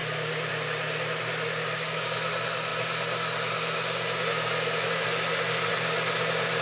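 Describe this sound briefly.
NutriBullet blender motor running steadily, blending guavas with water. It is a constant hum at a fixed pitch with a rushing whir, getting slightly louder as it goes.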